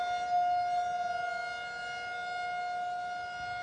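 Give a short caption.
Federal Signal 2001-130 rotating outdoor warning siren sounding a steady single tone at unchanging pitch.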